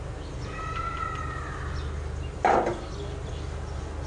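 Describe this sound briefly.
A stainless-steel saucepan set down on a gas stove's grate.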